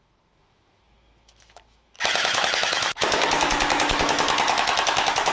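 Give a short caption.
HK416-style gel blaster firing full-auto.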